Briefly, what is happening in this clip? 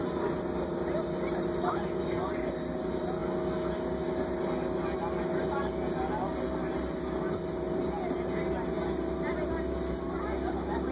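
Crown Supercoach Series 2 bus engine running steadily under way, heard from inside the passenger cabin.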